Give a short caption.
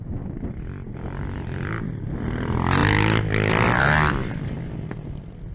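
250cc four-stroke dirt bike engines revving and passing, their pitch rising and falling with each burst of throttle.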